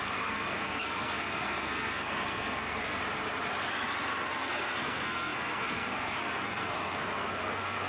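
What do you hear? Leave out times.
Steady, loud vehicle noise on the move: an even rushing hiss with a low hum underneath that does not let up.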